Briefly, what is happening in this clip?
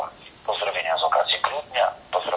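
A person speaking, the voice thin and narrow as over a telephone line.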